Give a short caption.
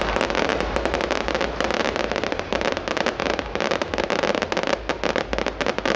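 Aerial fireworks crackling overhead: a dense, rapid run of sharp pops and snaps from glittering crackle bursts.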